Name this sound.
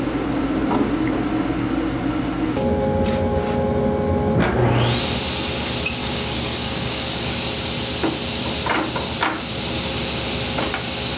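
table saw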